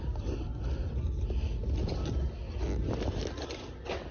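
Handbags rustling and knocking against a wire display rack as they are handled and picked through, with scattered small clicks over a low steady rumble.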